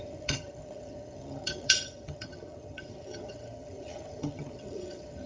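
Light kitchen clatter: a few sharp clicks and knocks of utensils and a container, the loudest about two seconds in, over a faint steady hum, as salt is fetched and added to onions frying in a pan.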